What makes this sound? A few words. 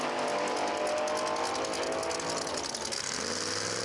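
dragster engine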